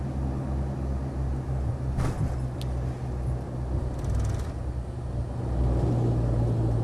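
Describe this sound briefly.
Dash 8-100 turboprop engines and propellers heard from the cabin as a loud, evenly pulsing drone on final approach.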